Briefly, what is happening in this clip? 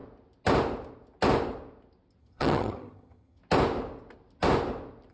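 Glock pistol fired in an indoor shooting range.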